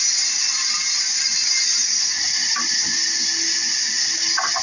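Sawmill band saw running and ripping a wooden plank lengthwise, a steady high hiss with a faint hum underneath.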